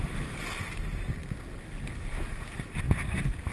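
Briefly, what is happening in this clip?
Water washing and splashing along the hull of a moving sailboat, with wind buffeting the microphone.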